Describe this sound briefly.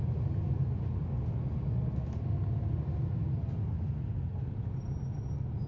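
Inside a 2011 NABI 40-SFW transit bus.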